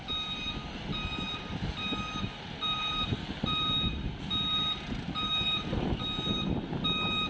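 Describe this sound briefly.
Truck reversing alarm beeping steadily over the low rumble of diesel truck engines.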